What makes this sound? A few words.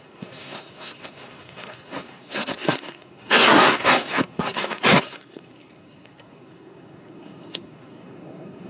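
engine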